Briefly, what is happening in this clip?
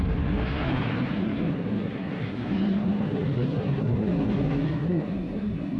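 Noisy roar of an erupting volcano that swells and eases.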